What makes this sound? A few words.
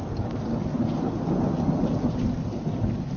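thunderstorm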